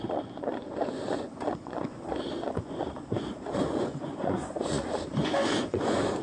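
Handling noise from a phone being gripped and moved about: irregular rubbing and small knocks on its microphone.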